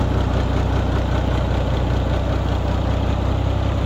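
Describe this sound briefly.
Fiat 480 tractor's three-cylinder diesel engine running under load while it pushes soil with a front blade.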